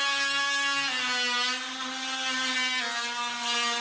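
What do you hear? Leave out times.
DeWalt oscillating multi-tool with a plunge blade scoring a shallow line into a white fir shiplap board, a steady buzzing whine.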